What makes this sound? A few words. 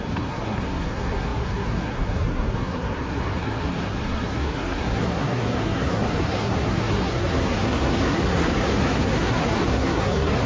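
ocean waves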